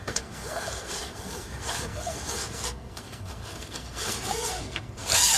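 Engine oil dipstick of a Cat 323 excavator being wiped with a paper towel and slid in and out of its tube, with rustling and scraping throughout. About five and a half seconds in comes a louder scraping slide with a wavering squeak, the dipstick being drawn out for the reading.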